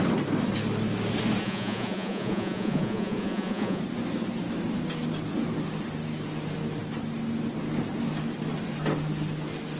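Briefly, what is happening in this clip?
A boat's engine running steadily at cruising speed, heard from inside the wheelhouse.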